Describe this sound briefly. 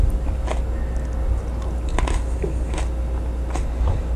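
A person chewing a raw Jimmy Nardello sweet pepper.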